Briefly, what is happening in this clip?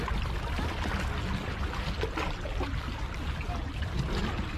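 Harbour water lapping and splashing against a rock in small irregular slaps, with wind rumbling on the microphone.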